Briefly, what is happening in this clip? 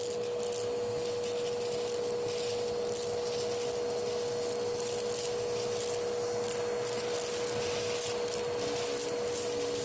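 Vacuum cleaner running with a steady motor whine, its bare wand sucking dry egg noodles up off carpet. Noodles crackle and rattle as they are pulled into the tube.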